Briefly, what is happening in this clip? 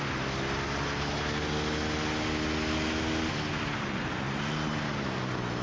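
Pit bike engine under hard riding, heard from onboard: the pitch climbs as it revs out and drops back at each gear change, several times, and falls away when the bike slows.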